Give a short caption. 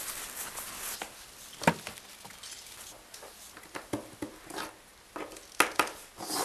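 Small objects being picked up and set down on a wooden desk: a string of light taps and clicks with a little scraping.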